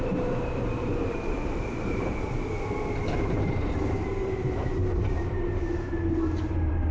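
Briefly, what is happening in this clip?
Seibu 2000 series electric train running, heard from inside the car: a whine from the motors and gears falls slowly in pitch as the train slows, over a steady rumble of wheels on track.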